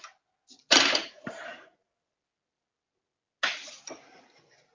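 Knocks and clatter of metal tooling being handled at a lathe's tailstock, where a drill chuck and bit are fitted: a loud knock about a second in, a smaller one just after, and two more a little before the end.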